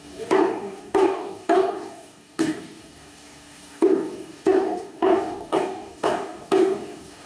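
Meat cleaver chopping a cooked whole duck into pieces: about ten sharp chops, roughly two a second, with a short pause after the first four.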